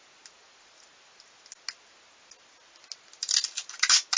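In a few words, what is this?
adhesive tape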